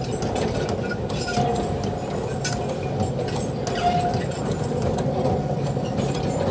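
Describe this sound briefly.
A loaded sugarcane train on a narrow-gauge sugar railway crossing a road.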